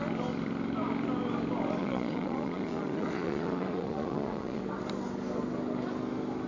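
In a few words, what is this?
motorcycle engine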